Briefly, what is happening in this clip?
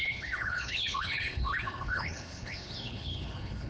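Birds chirping, with many short rising and falling calls that overlap.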